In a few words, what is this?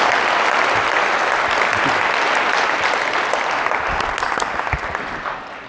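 audience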